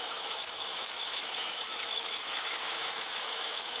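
Electric paste milling machine (colloid mill) grinding coffee beans: a dense, continuous rattling crackle of beans being crushed over a steady motor whine, as the beans are tipped into the stainless-steel hopper.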